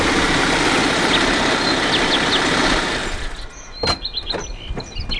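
Land Rover Defender 110's 2.2-litre Puma four-cylinder turbodiesel running as the truck rolls up, then stopping about three and a half seconds in. A few sharp clicks and short high chirps follow.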